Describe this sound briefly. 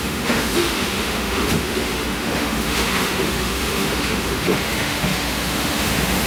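Steady rushing background noise with a low hum and a few faint clicks.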